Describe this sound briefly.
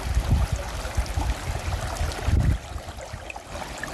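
Shallow river water trickling and splashing around hands working in it, with several sharp knocks of a cleaver cutting meat.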